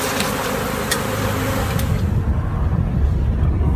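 A honey bee swarm buzzing steadily, with a few sharp clicks, then about two seconds in it gives way to the low rumble of a car driving, heard from inside the cabin.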